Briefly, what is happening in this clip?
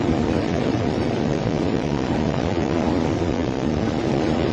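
Helicopter hovering low over a rushing flooded river: its rotor and turbine run steadily, mixed with the rush of the floodwater and the wind of the rotor wash on the microphone.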